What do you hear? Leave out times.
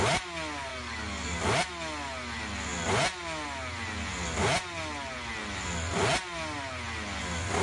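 Cagiva C594 500cc two-stroke V4 Grand Prix engine warming up.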